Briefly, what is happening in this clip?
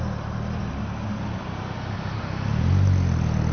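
Sports car engines driving past and accelerating away.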